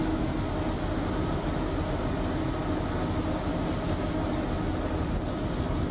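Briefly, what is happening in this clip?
A fishing trawler's engine and deck machinery running with a loud, steady drone and a low hum.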